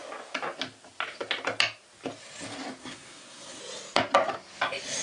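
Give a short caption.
Wooden puzzle blocks clacking, knocking and scraping against each other and the base board as a wooden mosque model is pieced together quickly by hand: a busy, irregular run of small wooden knocks.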